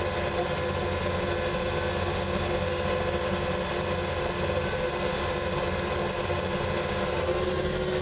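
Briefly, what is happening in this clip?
Bobcat 2410 loader's engine and drivetrain running steadily at road speed, heard from inside the cab as a constant rumble with a steady whine.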